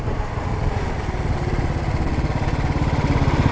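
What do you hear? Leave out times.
Motorcycle engine running steadily under way, with a rapid, even beat of firing pulses and some wind and road noise over it.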